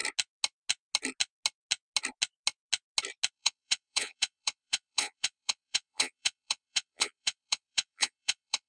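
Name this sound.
clock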